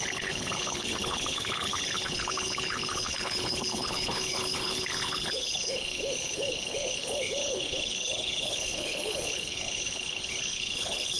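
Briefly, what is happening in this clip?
Night insects chirping in a steady, regularly repeating pattern, high in pitch.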